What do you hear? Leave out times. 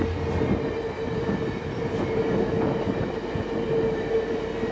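VIA Rail passenger train passing close by at speed: stainless-steel cars rolling past with wheel-on-rail noise and a steady whining tone.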